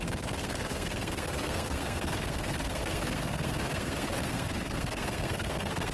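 Helicopter running steadily, its rotor chop and engine noise even and unbroken.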